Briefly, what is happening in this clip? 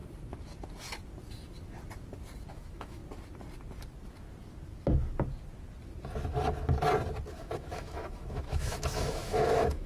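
Cardboard being handled and worked by hand: irregular scraping, rubbing and crinkling with a few sharp knocks.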